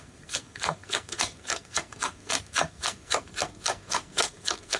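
Tarot deck being overhand-shuffled by hand: a steady run of crisp card slaps, about four a second.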